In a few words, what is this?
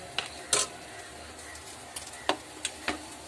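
spoon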